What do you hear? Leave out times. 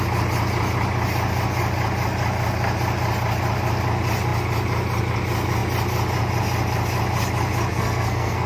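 Mitsubishi Fuso 6D15 inline-six diesel, swapped into a 1968 Toyota truck, idling steadily.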